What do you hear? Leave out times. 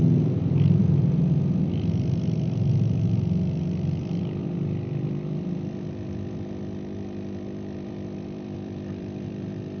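Home-built hot-air soldering station's blower running with a steady hum.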